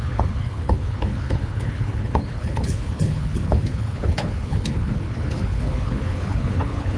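Heavy cleaver chopping roast meat on a thick round wooden chopping block: sharp irregular chops, about two a second, thinning out after about five seconds. Under them runs a steady low rumble.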